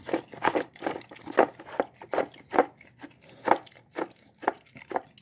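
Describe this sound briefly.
Dog eating egg and boiled rice from a plastic bowl: rapid wet smacks, licks and chewing, with its muzzle knocking against the bowl.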